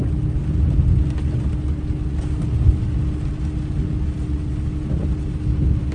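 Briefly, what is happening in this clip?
Pickup truck engine and road noise heard inside the cab while driving slowly on a wet dirt road.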